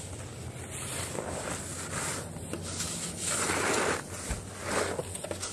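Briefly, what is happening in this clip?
Snow shovel pushed and scraped through deep snow in several swishing, scraping strokes.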